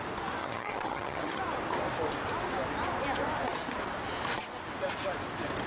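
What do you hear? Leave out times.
Tennis practice rally: a handful of sharp racquet-on-ball hits spread through, over steady indistinct background voices.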